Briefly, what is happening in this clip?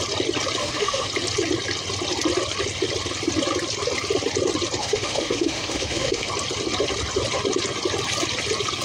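Steady trickle of water running in a small irrigation ditch.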